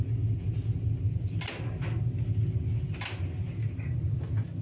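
Steady low machinery rumble inside the cab of a standing VL10 electric locomotive, with two short sharp knocks about a second and a half apart.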